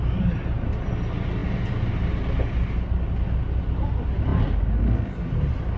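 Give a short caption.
Double-decker bus engine running as the bus drives, heard from inside on the upper deck, a steady low hum with a shifting engine note.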